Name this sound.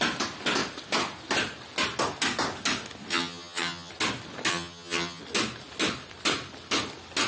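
footsteps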